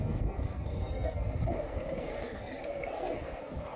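Wind buffeting the camera microphone with a heavy, uneven rumble, over the faint whine of a Traxxas Stampede 4x4's brushless electric motor rising and falling as the truck drives. There is a short knock about one and a half seconds in.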